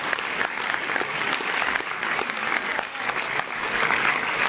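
An audience applauding: many hands clapping steadily, with no break.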